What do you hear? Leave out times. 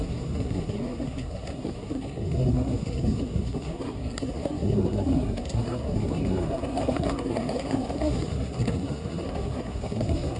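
Mountain bike riding down a rough, leaf-covered dirt trail: tyres rolling over dirt and leaves with the bike rattling and knocking over bumps, and wind noise on the microphone surging louder as speed picks up.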